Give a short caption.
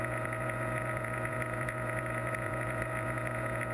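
Steady machine hum made of several held tones over a hiss, unchanging in pitch and level.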